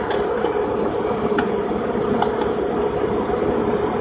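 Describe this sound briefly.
Mercedes C280 idling steadily with an even hum.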